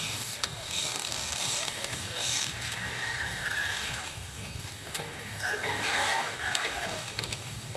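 Gamefowl chickens calling: hens clucking, with a rooster crowing among them.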